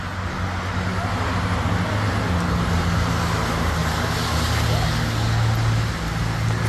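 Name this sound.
vehicle engine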